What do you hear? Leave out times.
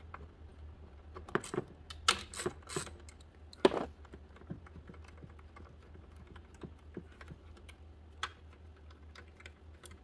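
Irregular clicks, knocks and light clatter of hands working on parts in a car's engine bay, in scattered clusters, over a steady low hum.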